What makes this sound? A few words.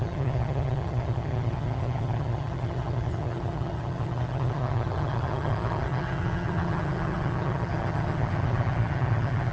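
drone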